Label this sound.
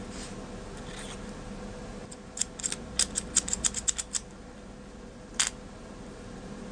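camera lens part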